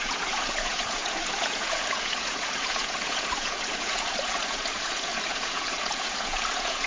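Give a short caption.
Small stream flowing steadily: a continuous, even rush of running water.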